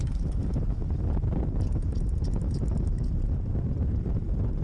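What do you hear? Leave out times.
Wind buffeting the microphone in a loud, steady low rumble.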